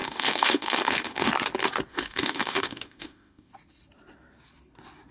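Foil wrapper of a Pokémon trading card booster pack crinkling as it is torn open and the cards are pulled out: a dense crackle that dies away about three seconds in, leaving a few faint rustles of cards being handled.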